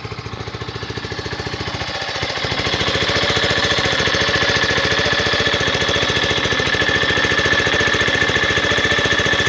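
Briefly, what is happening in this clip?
Zongshen 250 motorcycle's air-cooled single-cylinder four-stroke engine running steadily with a rapid, even mechanical beat and no revving.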